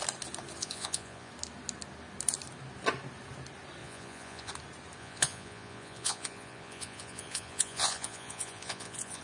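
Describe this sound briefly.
Scattered small clicks and taps of metal tweezers and a coin-cell watch battery as the battery is handled and fitted into a quartz watch movement.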